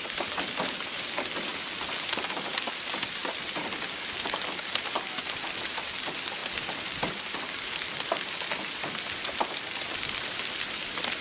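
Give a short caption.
Heavy rain mixed with hail pelting wet, flooded paving: a dense, steady hiss scattered with many sharp ticks of hailstones and drops striking.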